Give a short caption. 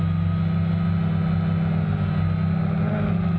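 Multirotor drone's electric motors and propellers running steadily, heard close up from the camera mounted on it: a loud steady hum with a higher whine that shifts in pitch now and then as it flies.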